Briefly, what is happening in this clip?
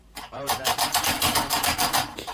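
A cat pawing and scrabbling at a wall and a hanging clock.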